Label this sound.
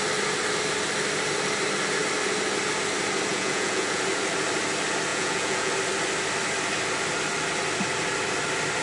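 carpet cleaning machine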